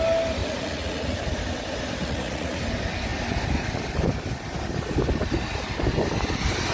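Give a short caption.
Wind rumbling on a phone microphone outdoors.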